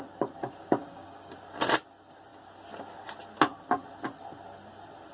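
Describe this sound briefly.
A deck of tarot cards being shuffled by hand: a run of short soft taps and flicks.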